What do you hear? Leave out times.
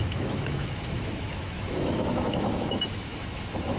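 Metal spoon and fork clinking against a ceramic noodle bowl.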